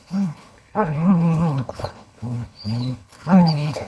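Dogs in rough play, one giving a string of short pitched growl-whines: about five calls of under a second each, with brief gaps between them.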